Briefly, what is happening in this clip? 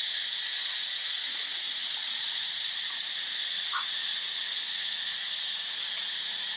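Steady, high-pitched chorus of forest insects, a continuous shrill buzz with a fast pulse, with a few faint clicks.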